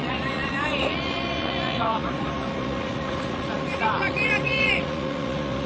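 Voices shouting and calling out across the field, with drawn-out cries about half a second in and again around three and a half to four and a half seconds in, over a steady hum and outdoor background noise.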